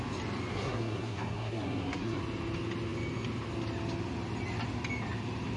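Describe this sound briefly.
Heavy machine engine running steadily as a scrapyard grapple material handler carries an SUV.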